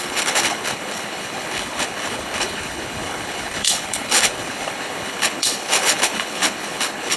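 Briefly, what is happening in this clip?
A small wood fire crackling.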